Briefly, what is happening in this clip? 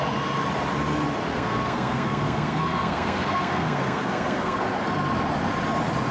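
Several fire trucks' sirens sounding together on an emergency run.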